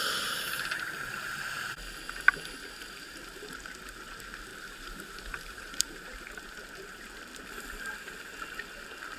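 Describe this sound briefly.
A diver breathing through a scuba regulator underwater.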